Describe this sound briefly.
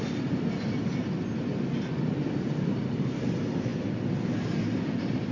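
Double-stack intermodal container cars of a freight train rolling past, a steady low rumble of steel wheels on the rails.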